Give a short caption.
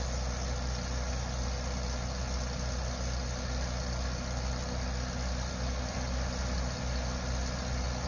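Case 830 tractor running a Gehl silo blower, with the International 1066 driving a chopper box that feeds chopped corn into it: a loud, steady machinery drone.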